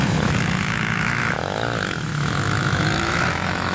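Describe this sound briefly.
Quad (ATV) engines running: a steady engine drone whose pitch rises and falls as the riders throttle up and back off.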